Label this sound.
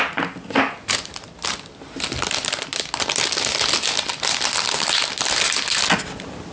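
plastic bag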